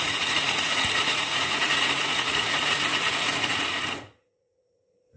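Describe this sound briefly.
Electric mixer grinder's motor running steadily, grinding whole almonds to powder in a small glass jar.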